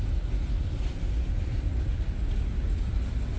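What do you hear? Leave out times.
Freight train covered hopper cars rolling past at a grade crossing: a steady low rumble of steel wheels on rail, with faint scattered clicks from the wheels and rail joints.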